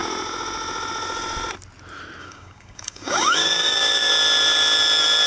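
Battery-powered Gloria Multijet 18V medium-pressure sprayer pump drawing water from a plastic bottle on its inlet. Its motor whines steadily for about two seconds, drops away briefly, then starts again with a rising whine and settles into a steady, louder whine as it sprays.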